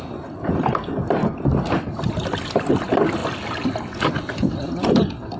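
Water lapping and slapping against a fishing kayak's hull, with irregular knocks of gear being handled on deck.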